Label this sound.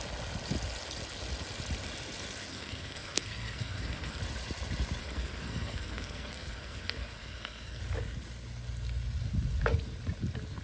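frying food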